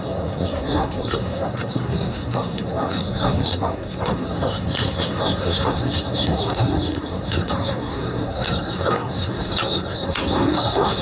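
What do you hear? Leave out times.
Wet, sticky eating sounds of rice and curry being mixed and eaten by hand: fingers squishing food, chewing and lip-smacking, heard as many short clicks.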